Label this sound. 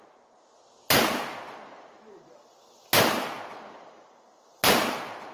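revolver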